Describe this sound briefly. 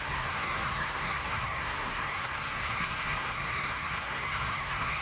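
Loud, steady wind rush over a helmet-mounted camera's microphone during skydiving freefall.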